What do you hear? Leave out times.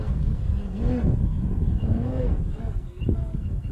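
Pilot RC 60-inch Laser aerobatic RC plane's motor and propeller, its tone wavering up and down in pitch through the aerobatics, over heavy wind rumble on the microphone.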